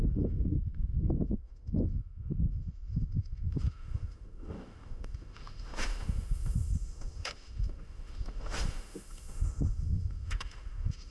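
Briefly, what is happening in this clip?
Kayak being worked through dense marsh grass: grass brushing and swishing against the hull, scattered knocks, and wind rumbling on the microphone.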